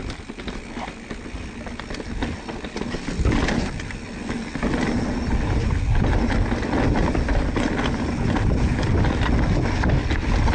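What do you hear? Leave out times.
Mountain bike ridden down a dirt trail: tyre roar, wind on the microphone and a constant clatter of knocks and rattles from the bike over rough ground.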